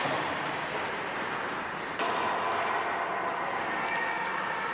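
Ice hockey play in a rink: a steady wash of skate and arena noise with a few sharp knocks of sticks and puck.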